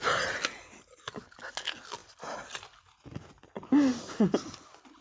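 Crunching bites into raw green jujubes and wet chewing, a run of sharp crackles and clicks. About four seconds in, a short vocal grunt falls in pitch.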